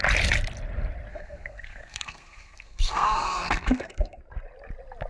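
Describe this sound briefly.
Pool water splashing, trickling and gurgling around a camera that goes under the surface and back up, in irregular sudden bursts.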